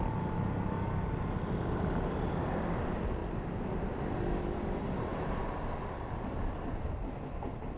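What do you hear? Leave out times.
Motorcycle riding in city traffic, a steady low rumble of engine and wind on the microphone.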